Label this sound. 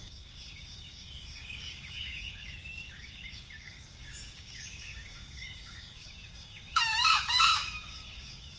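junglefowl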